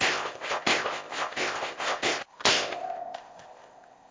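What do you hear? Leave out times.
Modified Nerf Longshot dart blaster with a pump-action shotgun priming grip being primed and fired over and over, a fast, dense run of plastic clacks and snaps.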